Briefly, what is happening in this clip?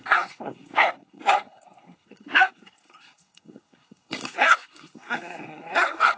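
A small terrier barking at a spiny animal curled up in the grass, in quick runs of sharp barks. Between the runs come longer stretches of growling.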